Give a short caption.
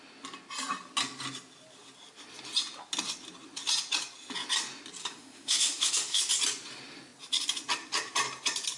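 Hands working a metal heat sink plate: rubbing and scraping as thermal paste is spread over it, with short metallic clinks and clatter from handling the plate and screws.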